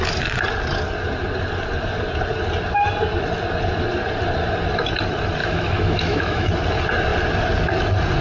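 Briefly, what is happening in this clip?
Bicycle being ridden: the drivetrain and frame rattle with scattered irregular clicks over a steady low rumble of rolling.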